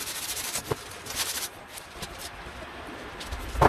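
A cloth wiping the metal ring baffle of a cryopump: faint rubbing, with a few light clicks and knocks as the part is handled, the loudest near the end.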